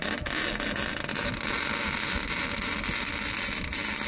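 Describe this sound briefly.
Gas torch hissing loudly.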